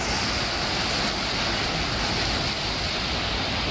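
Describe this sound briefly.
Small waves washing in and out over a sandy shore in shallow water: a steady rush of surf.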